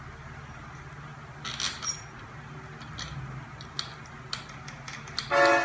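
Small metal parts clinking and tapping as they are handled by hand on a Mercedes 722.6 transmission valve body, with a cluster of clinks about one and a half seconds in. A short hum near the end is the loudest sound.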